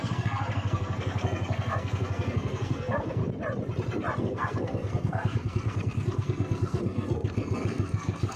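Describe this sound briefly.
Small engine running steadily under way, with a quick even firing beat.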